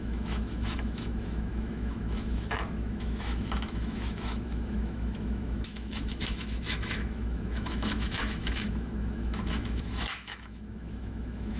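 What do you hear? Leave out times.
Kitchen knife slicing an onion on a cutting board.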